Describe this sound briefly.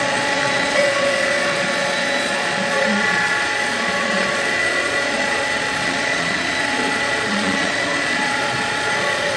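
MillStep PAX6050V2 CNC milling machine cutting plastic with an end mill: a steady high spindle whine over the noise of the cut.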